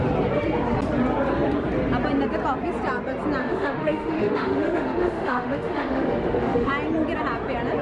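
Indistinct chatter of several people talking at once in a busy café, with no single voice standing out.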